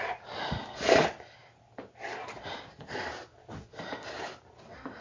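Bully dog breathing hard through its nose in a series of short, noisy breaths while gripping and tugging a rope toy; the loudest comes about a second in.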